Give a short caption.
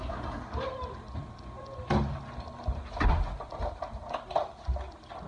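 Small packaging being handled by hand: scattered clicks and light knocks.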